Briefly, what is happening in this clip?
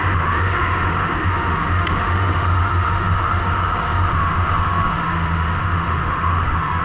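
Snowmobile engine running under way through the snow, mostly steady.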